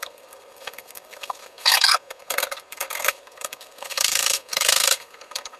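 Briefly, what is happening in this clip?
Scattered small metallic clicks and clinks of hand tools and circlip pliers working on the shaft of a partly stripped Ford Type 9 gearbox.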